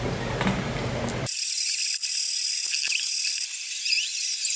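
Light scattered clicks and scrapes from hands working wet plaster and a utensil in a plastic pot, with one sharper click about two seconds in. A low room hum drops away about one and a half seconds in.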